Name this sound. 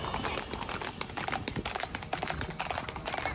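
horse hooves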